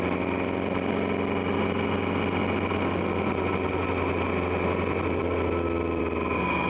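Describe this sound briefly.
Motorcycle engine running steadily at road speed, heard from the bike itself.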